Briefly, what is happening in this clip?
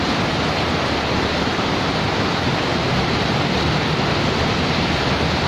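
Heavy rain falling steadily onto a wet concrete courtyard, an even, unbroken hiss of rain.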